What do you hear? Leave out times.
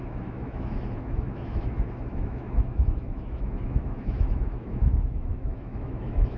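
Low, uneven rumble with irregular soft thumps: handling noise on a handheld camera's microphone while the motherboard is turned and moved about.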